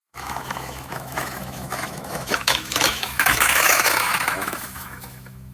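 Skateboard on asphalt: a rolling rush, then several sharp knocks about two and a half seconds in as the board hits the rail and the pavement and the skater falls.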